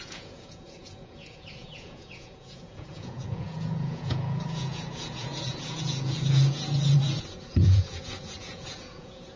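Rolling pin rolling out tortilla dough, a run of back-and-forth rubbing strokes lasting about four seconds, ending with a single sharp knock.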